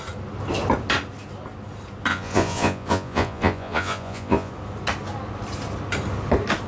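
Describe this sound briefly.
Heavy meat cleaver chopping roast meat on a wooden chopping block.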